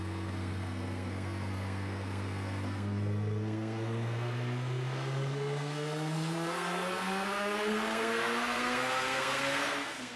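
Honda Integra's four-cylinder engine on a Dynojet chassis dyno. It holds steady revs for about four seconds, then makes a full-throttle pull with the revs climbing smoothly for about six seconds. Near the end the throttle shuts sharply and the revs fall away.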